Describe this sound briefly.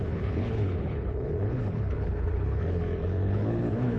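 Motocross dirt bike engine revving hard, its pitch repeatedly climbing and dropping as the rider accelerates, shifts and backs off over the jumps.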